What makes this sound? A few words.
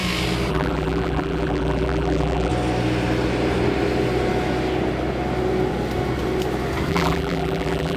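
motor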